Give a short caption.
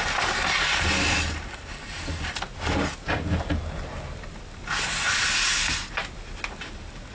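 Origami paper being handled and folded on a tabletop: repeated bursts of rustling as the sheet is slid, lifted and folded in half, with a few sharp clicks and taps as the crease is pressed down.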